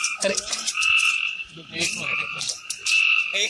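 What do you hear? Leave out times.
Chorus of frogs calling, many short overlapping calls repeating on two steady pitches, one higher and one lower.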